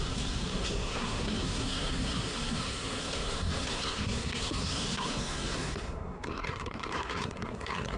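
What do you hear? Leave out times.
Stew meat searing and sizzling in the pot of an electric pressure cooker.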